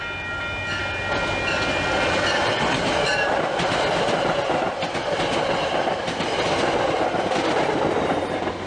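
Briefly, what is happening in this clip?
Grade-crossing warning bells ringing steadily as an MBTA commuter rail train passes.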